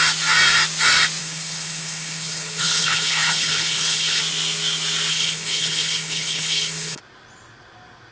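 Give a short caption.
Belt sander running steadily while a small brass piece is pressed against the belt, grinding in short bursts.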